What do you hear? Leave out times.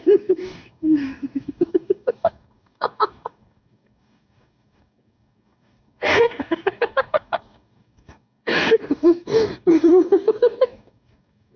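A person laughing hard in repeated bouts of rapid ha-ha pulses.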